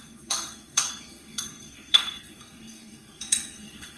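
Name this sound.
spoon on plate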